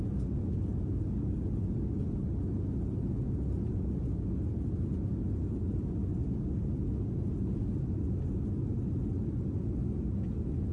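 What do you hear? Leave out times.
Steady low rumble of a Lufthansa Airbus A340's engines and wheels, heard from inside the passenger cabin as the four-engine airliner rolls along the runway.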